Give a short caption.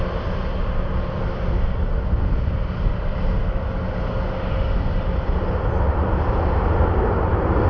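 Jet airliner's engines and airflow during the landing roll-out of an Airbus A330-300 with Rolls-Royce Trent 700 engines.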